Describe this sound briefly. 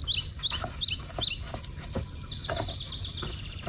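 Hand-forged steel chef knife slicing and dicing tomatoes on a wooden cutting board, its edge knocking the board in irregular taps. Small birds chirp in quick repeated series in the background.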